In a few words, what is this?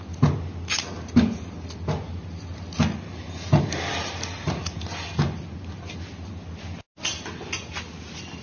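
railing fittings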